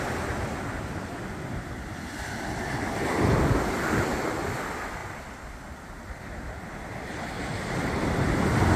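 Ocean surf breaking and washing up the shore, swelling and fading in slow surges about every five seconds, with wind rumbling on the microphone.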